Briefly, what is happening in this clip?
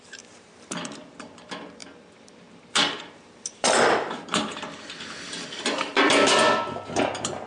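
Metal clattering and clinking as a washer, wheel and cotter pin are worked onto the steel rear axle of a welding cart, with sparse light clicks in between.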